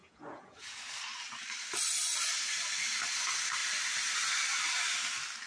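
Granulated sugar poured from a container into a stainless steel pot: a steady hiss of falling grains that starts about a second in and runs for about five seconds.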